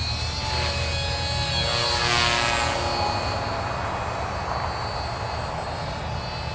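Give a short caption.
Small electric 3D RC helicopter (Matrix 250R) flying aerobatics: the high whine of its motor and rotor blades rising and falling in pitch as it swoops and turns, with wind rumbling on the microphone.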